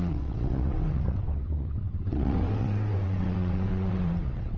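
Quad (ATV) engine revved under load as it is throttled to climb out of a sandy trench where it is stuck. A short rev comes near the start, then a longer, stronger rev from about two seconds in that holds and falls away near the end.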